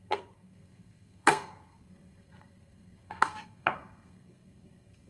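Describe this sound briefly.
About ten light clinks and knocks at irregular intervals, each with a short ring.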